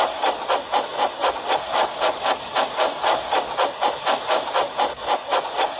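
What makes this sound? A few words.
steam locomotive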